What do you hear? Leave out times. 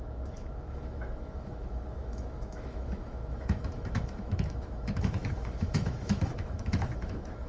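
Scattered clicks and taps from a computer mouse and keyboard at a desk.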